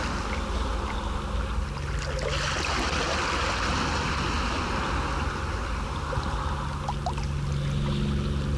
Baltic Sea, Nordstrand Dranske, Rügen - Stereoscopic Aircraft
Propellerplane above the se, along the coast, recorded with SASS and 1 JrF Hydrophone
13 August 2021, 17:00